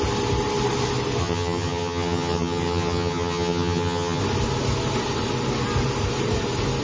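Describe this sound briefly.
Shaktiman sugarcane harvester running steadily as it cuts standing cane and carries it up its elevator: an even machine drone with a constant tone held through it.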